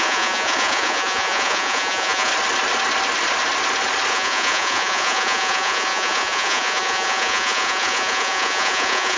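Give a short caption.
T-40AM tractor's diesel engine starting.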